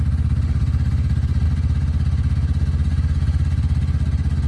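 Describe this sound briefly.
Yamaha Venture snowmobile engine idling steadily.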